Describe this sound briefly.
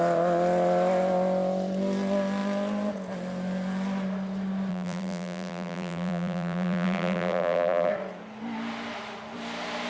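Rally cars driven flat out on a tarmac stage: engines revving hard, their pitch climbing through each gear and dropping back at every upshift.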